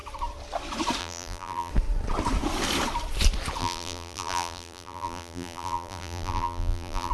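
Water splashing and sloshing as a man wades through shallow pond water carrying a cast net, loudest a little past the middle. Under it, an animal's short chirping call repeats about twice a second throughout.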